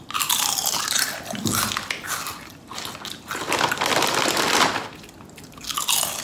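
Two people biting and crunching thin honey butter potato chips, in three spells of crisp crackling with short pauses between.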